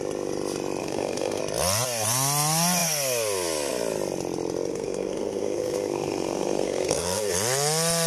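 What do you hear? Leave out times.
Two-stroke petrol chainsaw cutting longan wood: the engine revs up to full throttle in about five bursts as the chain bites, and drops back to idle between cuts.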